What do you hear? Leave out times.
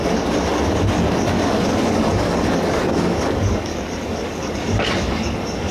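Freight train of empty container flat wagons rolling past with a steady rumble.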